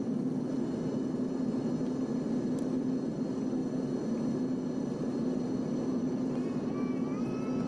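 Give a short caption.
Steady loud drone inside a jet airliner's cabin during the climb after takeoff: engine and airflow noise, with a thin, steady high whine over it.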